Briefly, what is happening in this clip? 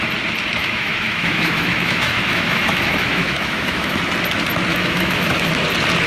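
An HO-scale model train, a rake of Gass covered wagons, rolling steadily along the layout track, with a few sharp clicks from the wheels.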